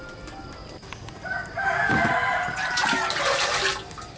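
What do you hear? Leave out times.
A rooster crowing in the background.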